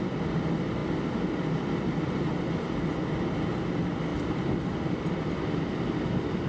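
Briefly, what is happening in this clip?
Airbus A319-112 cabin noise while taxiing after landing: its CFM56 engines running at idle, a steady low drone with rumble.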